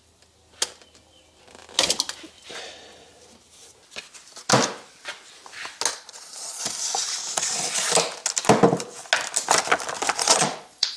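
A hand oil filter wrench and rag being worked on the N54's oil filter housing cap: a series of sharp metal clinks and knocks, with a stretch of scraping and rubbing in the middle.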